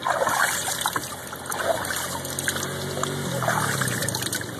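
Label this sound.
water splashing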